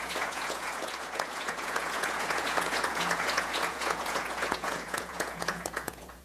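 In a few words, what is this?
applause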